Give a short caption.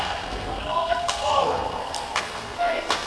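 Badminton rally: a series of sharp, crisp racket strikes on the shuttlecock and footfalls on the court, with short squeaking glides from shoes, ringing in a large hall.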